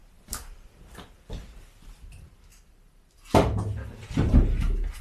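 Dry wooden logs knocking and clunking as they are shifted and lifted. There are faint clicks at first, then a run of heavy knocks from about three seconds in.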